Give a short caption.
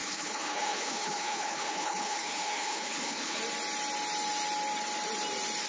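Seed magnetic separator machine running: a steady whirring hiss with one constant high whine in it.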